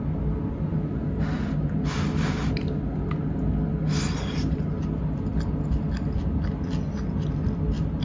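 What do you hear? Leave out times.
A metal spoon stirring and scraping fried rice around a nonstick frying pan.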